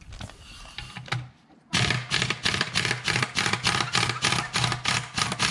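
Cordless impact wrench hammering on a wheel nut, a rapid pulsing rattle that starts about one and a half seconds in after some light handling of the socket. The nut does not break free, so the wrench backs the whole stud out with the nut still on it.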